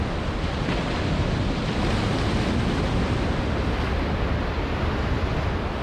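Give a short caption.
Small waves on a calm sea breaking and washing up a sandy beach, a steady hiss of surf over a low rumble of wind on the microphone.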